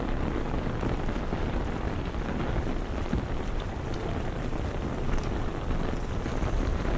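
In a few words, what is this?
rain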